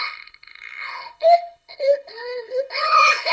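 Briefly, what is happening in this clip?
Young child crying in wails and sobs.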